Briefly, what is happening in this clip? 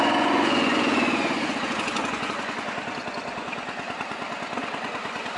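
Yamaha Virago 750 V-twin motorcycle engine running.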